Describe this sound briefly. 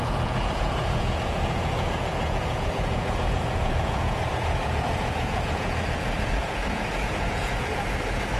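Diesel engines of parked semi-trucks idling, a steady low rumble.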